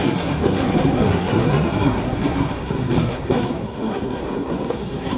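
Diesel freight locomotive running through a level crossing and ploughing into a truck's trailer: a continuous mix of train rumble and grinding, scraping metal, with no single sharp bang.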